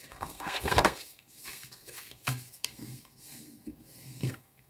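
Bone folder rubbed firmly along the fold lines of a cardstock card to sharpen the creases: a series of short scraping strokes, the strongest about a second in.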